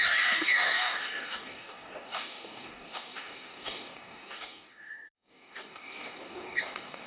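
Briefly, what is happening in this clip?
Rainforest ambience: a steady high insect drone with short whistled bird notes now and then.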